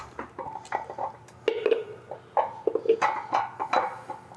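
Metal-on-metal clinks and knocks as a Porsche 993 camshaft is worked into its cam housing: a string of irregular clicks, some with a brief ring.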